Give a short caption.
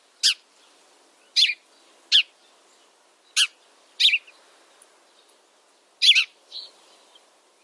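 House sparrow chirping.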